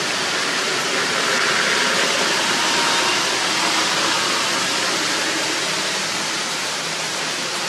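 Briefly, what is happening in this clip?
Steady outdoor background hiss.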